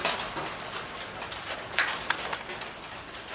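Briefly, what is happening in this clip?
Steady high-pitched drone of night insects, with a few sharp clicks and knocks scattered through it.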